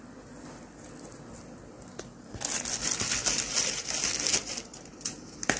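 Coarse sea salt tipped from a hand onto shredded herbs in a granite mortar: about two seconds of gritty, crackly rustling, then a few short knocks near the end.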